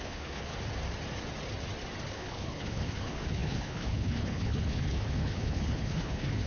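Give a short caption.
Heavy rainstorm: a steady hiss of rain.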